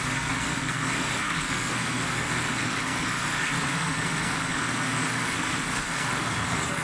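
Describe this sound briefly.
Circular table saw running steadily as wooden poles and boards are fed through the blade to cut firewood.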